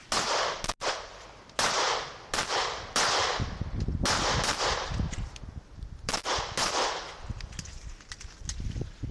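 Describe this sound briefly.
Handgun shots fired in quick pairs and short strings.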